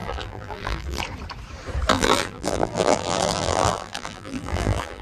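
A puppy panting softly, with a few sharp clicks mixed in.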